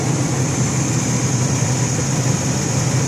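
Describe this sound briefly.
2001 Chevrolet C1500's 4.3-litre V6 idling steadily with the hood open, running smoothly with no misfire now that the bent exhaust valve has been dealt with.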